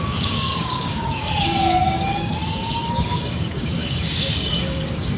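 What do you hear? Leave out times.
Outdoor ambience.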